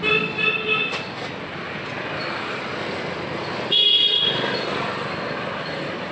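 Vehicle horns honking over steady street traffic noise: a few short beeps about a third of a second in, then a louder, higher-pitched honk about four seconds in.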